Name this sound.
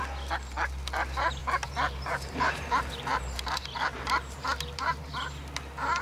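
chicken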